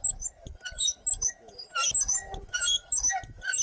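Hand-turned corn mill being worked to grind corn, giving repeated scraping strokes a few times a second with short, high squeaks.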